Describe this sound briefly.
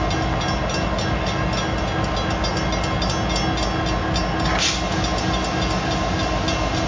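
Diesel-electric locomotive idling, with a few short air hisses.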